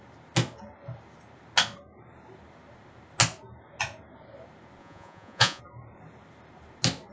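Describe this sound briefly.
Hockey trading cards being handled and snapped down on a table.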